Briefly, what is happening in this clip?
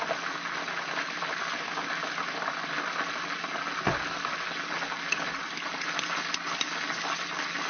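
A spoon stirring a thick hot sauce, honey and seasoning glaze in a bowl.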